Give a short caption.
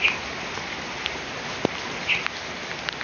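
Heavy rain falling steadily, a constant hiss with scattered drips and taps.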